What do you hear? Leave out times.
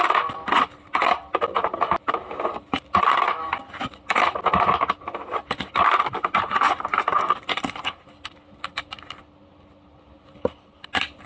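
Plastic toy vending machines being played with: plastic toy coins dropping in and toy drinks and baskets clattering, in irregular bursts of clicks and rattles with short pauses between. A faint steady tone runs under much of it.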